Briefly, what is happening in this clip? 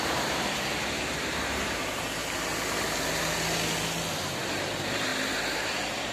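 Cars driving one after another over the level crossing close by, their engine and tyre noise swelling and easing as each one passes.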